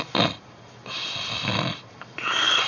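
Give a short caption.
A person making loud fake snoring sounds, about seven noisy snores in an uneven rhythm, voicing a passed-out drunk puppet.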